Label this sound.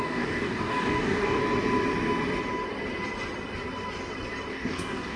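freight train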